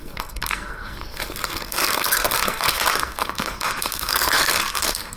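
Plastic candy packaging crinkling as it is handled, faint at first and denser from about one and a half seconds in, with one sharper click near the end.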